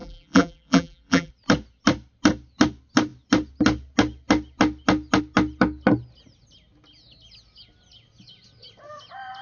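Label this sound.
chopping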